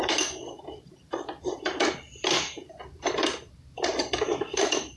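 Wooden and plastic toy pieces on a child's wooden activity cube clacking and knocking as they are worked by hand, in a quick irregular series of strikes.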